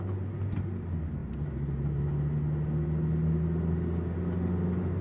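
Car engine and road noise heard inside the cabin of a moving car: a steady low drone whose engine note drops slightly in pitch about one and a half seconds in.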